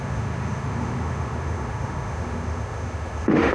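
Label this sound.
fireworks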